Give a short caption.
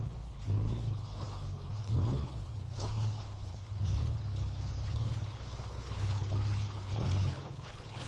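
Car engine revving up and down unevenly under load as the vehicle crawls over rocks, with a few sharp knocks mixed in.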